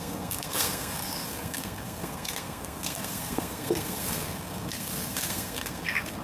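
Giant panda chewing and crunching bamboo stalks: irregular crisp snaps and cracks, one or two a second.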